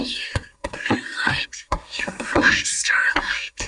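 Close-up ASMR whispering: a voice reading aloud in a whisper, in short breathy phrases with crisp clicks of consonants and brief pauses between them.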